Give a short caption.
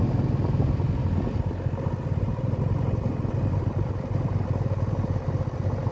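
Engines running.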